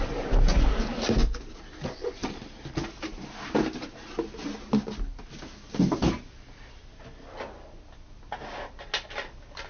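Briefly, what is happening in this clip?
Sealed cardboard shipping case being opened by hand: packing tape cut and torn, cardboard flaps scraping and rustling, and irregular knocks as the boxes inside are lifted out.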